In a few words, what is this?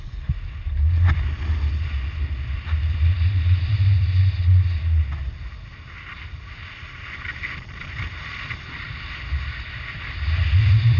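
wind noise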